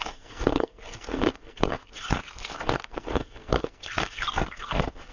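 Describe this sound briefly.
Clear ice being bitten and chewed: continuous, rapid crunching and cracking as the hard pieces shatter between the teeth.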